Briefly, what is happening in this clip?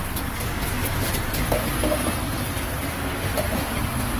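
Steady low rumble of road traffic.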